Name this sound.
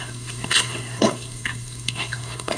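bubble tea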